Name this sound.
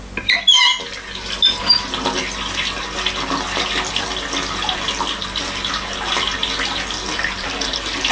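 water tap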